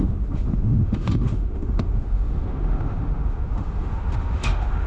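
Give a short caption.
Car driving: a steady low rumble of engine and road noise, with scattered clicks and knocks.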